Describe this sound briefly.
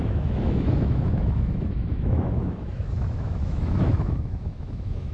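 Wind buffeting a helmet camera's microphone with a heavy low rumble, as skis hiss and scrape over wind-crusted snow in irregular swooshes through the turns.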